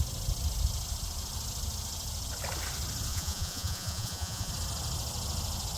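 Outdoor ambience: wind rumbling on the phone's microphone over a steady high hiss, with a brief faint sound about two and a half seconds in.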